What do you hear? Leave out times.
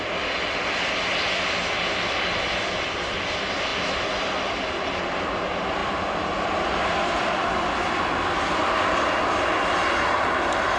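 Jet engines of an American Airlines twin-engine airliner rolling along the runway.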